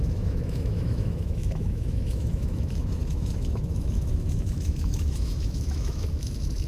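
Wind buffeting the microphone of a wearable point-of-view camera: a steady, uneven low rumble with a few faint clicks.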